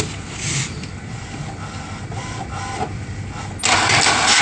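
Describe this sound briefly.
HP DeskJet Ink Advantage 3788 inkjet printer printing a colour page: steady mechanical running with faint regular ticks and a few sharp clicks.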